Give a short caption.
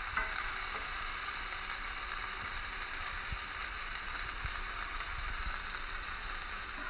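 Food frying in hot oil in a cast-iron skillet.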